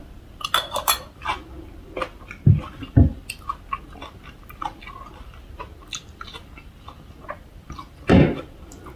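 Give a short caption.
Close-miked chewing and wet mouth sounds of someone eating a seafood koi salad of salmon, shrimp and squid with fresh herbs and vegetables. Soft scattered clicks run throughout, with a few sharper crunches or clicks.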